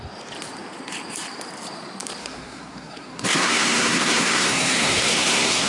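Small lake waves lapping and splashing against bare granite shore rock. The sound starts suddenly a little over halfway through. Before that it is quiet, with only a faint steady high tone and a few light clicks.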